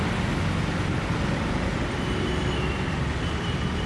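Steady road traffic noise: a continuous low rumble of motor vehicles.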